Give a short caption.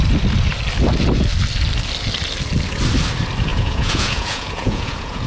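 Wind buffeting the microphone.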